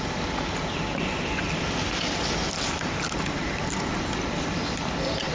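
Steady background noise of a gathering of people, with a scattered run of light clicks and taps.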